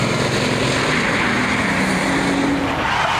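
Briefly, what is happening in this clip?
Bugatti Veyron's W16 engine accelerating hard.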